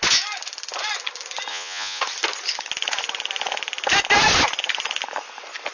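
Taser discharging in a rapid, even crackle of clicks for about five seconds, with loud knocks against the body-worn camera at the start and about four seconds in.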